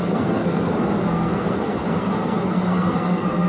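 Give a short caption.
Electric passenger train passing through a station, its wheels clicking over the rail joints.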